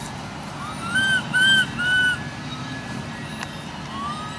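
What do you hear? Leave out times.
Short, high, whistle-like animal calls, each rising and falling in pitch.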